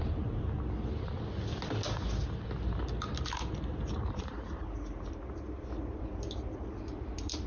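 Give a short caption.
A few faint, scattered small clicks and taps as a glass ink dropper bottle and a Lamy AL-Star fountain pen are handled, the pen's aluminium barrel being fitted back onto its section.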